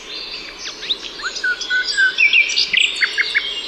Unnamed Road, Flaxieu, France - Bords du Séran avril 1998
Marais de Lavours Bugey
Tascam DAP-1 Micro Télingua, Samplitude 5.1
24 April 1988, 10:00